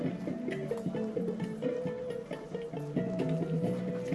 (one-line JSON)
{"title": "Görlitzer Park", "date": "2011-09-26 19:10:00", "description": "Great Artist in Gorlitzer Park, playinig a Bouzuki, Kalyuka, Jaw Harp, Microphone and Loop Station. Joining Mr. US aKa Mr. Youth. \"What would you do if you were the Pope?\"", "latitude": "52.50", "longitude": "13.43", "altitude": "36", "timezone": "Europe/Berlin"}